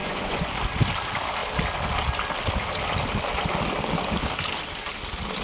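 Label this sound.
pouring water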